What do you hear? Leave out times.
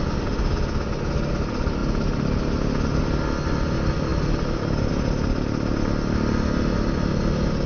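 Two-stroke Kawasaki Ninja RR 150 engine running steadily while riding, with wind rushing on the microphone.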